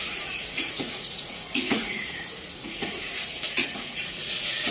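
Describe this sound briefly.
Steady hissing of a pot of chicken broth boiling hard on a gas stove. A metal ladle scoops and pours the broth, clicking and clinking against the pot again and again.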